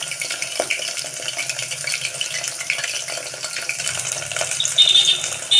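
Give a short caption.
Coated chicken nuggets deep-frying in hot oil in an aluminium pot: a steady sizzling crackle, with a few louder pops. The flame has just been turned to low so the chicken cooks through inside.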